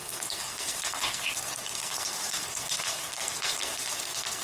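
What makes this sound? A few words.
frying food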